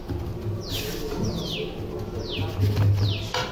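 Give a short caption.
A bird chirping over and over in short falling notes, over the rustle and scrape of a hand pressing a pomfret into coarse semolina coating on a steel plate, with a few sharp clicks.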